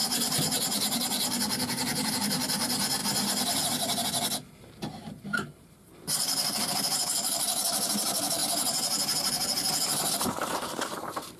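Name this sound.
knife sharpening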